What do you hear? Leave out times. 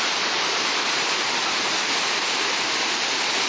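Floodwater rushing and churning in a swollen forest stream after a summer thunderstorm, a loud, steady roar of whitewater.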